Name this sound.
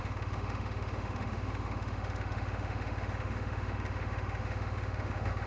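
tractor engine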